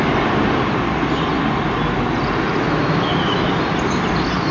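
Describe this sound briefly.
Electric multiple unit train moving away down the line.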